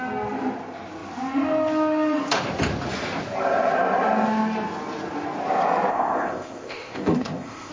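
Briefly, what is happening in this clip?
Calves shut in a livestock transport truck bawling, one call after another with several voices overlapping.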